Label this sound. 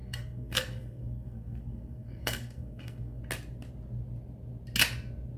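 caulking gun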